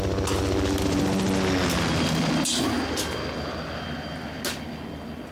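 A vehicle engine droning past, its pitch dropping about one and a half seconds in and then fading away, with a short click near the middle.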